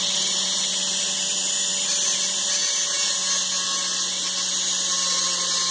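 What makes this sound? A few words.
grinder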